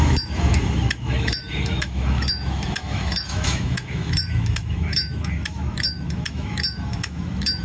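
Silver-plated 1990 Zippo lighter's lid flicked open and snapped shut again and again. It makes a sharp metallic click with a short ringing clink, about two or three times a second.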